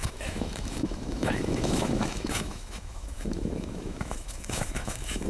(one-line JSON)
{"title": "Court-St.-Étienne, Belgique - Rolling a snowball", "date": "2015-01-24 10:00:00", "description": "Rolling a very very big snowball in a pasture.", "latitude": "50.65", "longitude": "4.55", "altitude": "108", "timezone": "Europe/Brussels"}